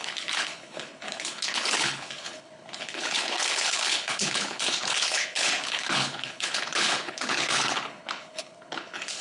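A bag of sour gummy candies crinkling and crackling as it is opened and handled, in irregular bursts.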